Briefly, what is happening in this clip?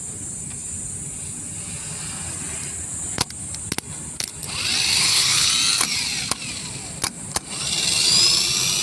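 Starter motor bench-tested by touching a battery cable to its solenoid terminal. There are a few sharp clicks.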